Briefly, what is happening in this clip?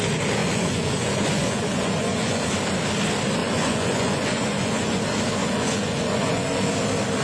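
Several flat-track racing motorcycle engines running hard as they lap the track, a loud, continuous drone whose pitch wavers as riders throttle on and off.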